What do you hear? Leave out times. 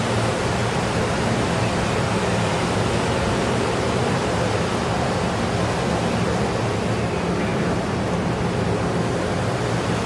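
Steady loud rushing noise with a low, even machinery hum underneath, unchanging throughout.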